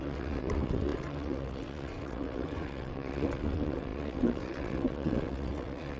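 Wind buffeting the camera microphone of a moving bicycle: a steady low rumble with a few brief louder gusts.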